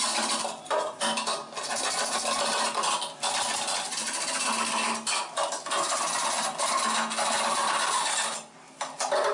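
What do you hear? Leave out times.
Hacksaw cutting through a white PVC drain pipe.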